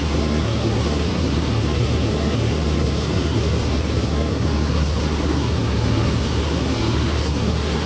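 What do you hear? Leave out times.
1957 Cessna 182's six-cylinder Continental O-470 engine and propeller droning steadily in cruise flight, heard from inside the cabin with a constant rush of air noise.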